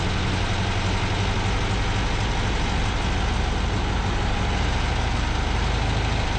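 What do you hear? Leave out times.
Freshly rebuilt air-cooled flat-four engine of a VW Type 3 idling steadily just after starting.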